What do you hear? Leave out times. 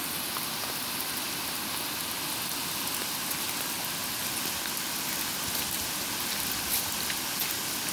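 Steady rush of muddy floodwater flowing across a lane, growing a little louder.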